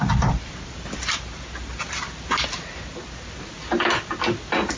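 Light metallic clicks and clunks as a gear lever on the headstock of an Atlas lathe is worked by hand, the lathe not running; a single low knock comes near the start and the clicks cluster near the end.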